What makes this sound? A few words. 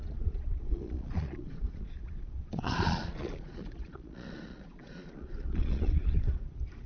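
water lapping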